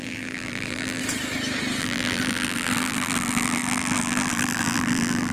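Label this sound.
motor vehicle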